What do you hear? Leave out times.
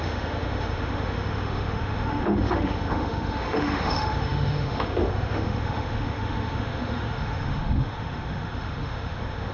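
John Deere 210G excavator's diesel engine running steadily under load, with a few short knocks from the machine as it works.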